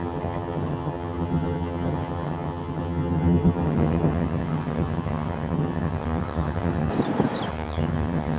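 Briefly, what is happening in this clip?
LMS Princess Coronation class steam locomotive 46233 Duchess of Sutherland, a four-cylinder Pacific, heard working a train.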